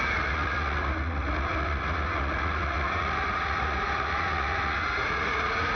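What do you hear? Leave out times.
Onboard sound of a winged sprint-type race car's engine at racing speed on a dirt oval. Its pitch drops several times as the driver lifts for the corners and climbs again down the straights.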